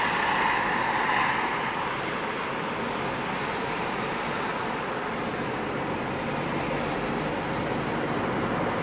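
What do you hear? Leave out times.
Cabin noise of a Peugeot 208 1.2 PureTech 110 (three-cylinder turbo petrol) driving at road speed: a steady rush of tyre and wind noise.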